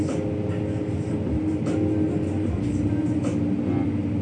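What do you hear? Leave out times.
Steady low hum and rumble of indoor room noise, like a ventilation or appliance hum.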